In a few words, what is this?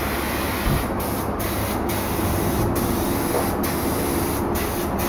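machine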